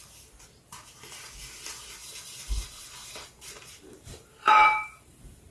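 Shaving brush being worked in the soap, a faint rubbing and rustling, then a single sharp clink with a brief ring about three quarters through, a hard object knocking against the soap container.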